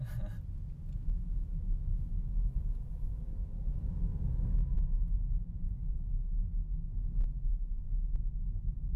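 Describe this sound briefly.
Mazda Demio XD's 1.5-litre diesel and road noise heard from inside the cabin while driving: a steady low rumble.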